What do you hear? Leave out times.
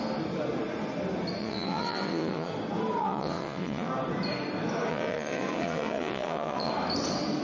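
Dodgeball play on a hardwood court in a large hall: rubber balls bouncing and striking, with many short shoe squeaks, under steady shouting and chatter from players and onlookers.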